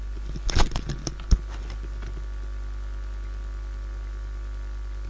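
Steady low electrical hum from the recording setup. About half a second in there is a quick cluster of sharp clicks and knocks, and just before the end a brief rush of noise.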